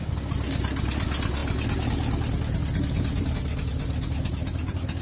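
1965 Ford F100's 390 V8 idling steadily, with a rapid, even ticking puff from major exhaust leaks.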